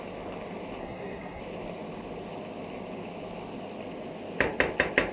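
Tomato and onion stew simmering in a frying pan on a gas burner, a steady low hiss. Near the end a plastic spoon starts stirring it, knocking quickly and regularly against the pan.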